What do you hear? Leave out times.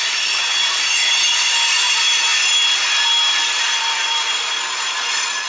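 Freight train cars rolling slowly past, with a chorus of steady high-pitched squeals from their steel wheels on the rails.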